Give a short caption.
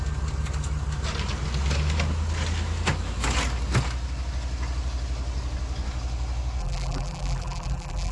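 Square-body pickup plow truck's engine running as it pushes snow, rising and falling in pitch a few times as it revs and changes direction.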